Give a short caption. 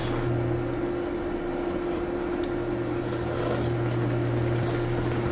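Steady electrical appliance hum.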